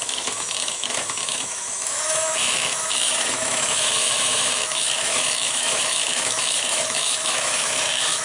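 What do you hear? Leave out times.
Electric hand mixer running steadily with a whine, its beaters working thick cake batter as the flour mixture is blended in.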